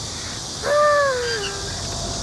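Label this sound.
child voice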